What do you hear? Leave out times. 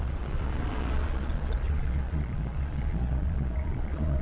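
Wind buffeting the microphone of a camera on a moving bicycle: a steady low rumble, over the noise of road traffic and car engines in slow city traffic.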